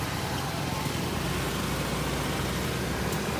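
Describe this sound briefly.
Motor scooter running at low speed in town traffic, a steady engine and road noise with a low rumble.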